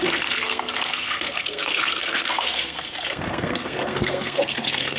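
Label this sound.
running water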